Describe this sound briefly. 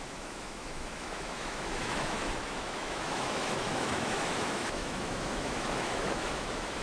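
Ocean surf breaking and washing up a sandy beach.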